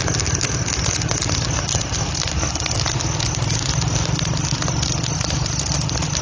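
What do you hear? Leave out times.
A burning heap of rice straw crackling and popping in frequent irregular snaps, over a steady low rumble.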